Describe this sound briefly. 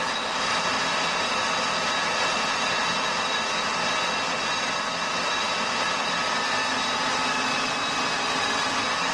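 Colchester gear-head metal lathe running steadily, with a steady whine over a hiss, as a tool cuts concentric rings into the face of a turned metal faceplate.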